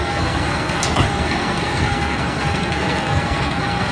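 Gerstlauer Euro-Fighter roller coaster's chain lift hauling the train straight up the vertical lift hill: a steady mechanical rumble and clatter with a steady whine, and one sharp click about a second in.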